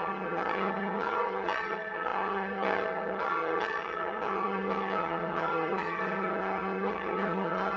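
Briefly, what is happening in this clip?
Full peal of the four new bronze church bells cast by the Perner foundry in Passau, all ringing together. Strikes overlap in a steady stream over a sustained deep hum.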